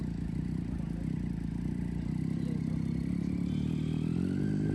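Superbike engine running at low revs as it rolls slowly in first gear, with a brief rise and fall in revs near the end.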